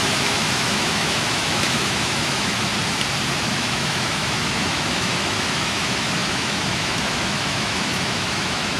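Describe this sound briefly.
Steady outdoor hiss.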